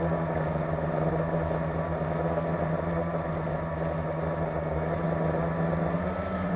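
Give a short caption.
Blade 350QX quadcopter's four electric motors and propellers buzzing steadily in flight.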